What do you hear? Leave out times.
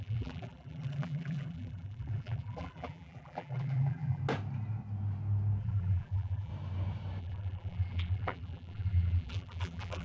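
Scattered knocks and clicks of a wooden board and hand tools being handled on a wooden workbench, over a steady low rumble.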